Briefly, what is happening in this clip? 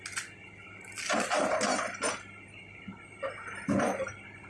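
Crawler excavator's diesel engine running steadily, with several loud bursts of clanking and crunching as the bucket digs into and tears out roots and brush.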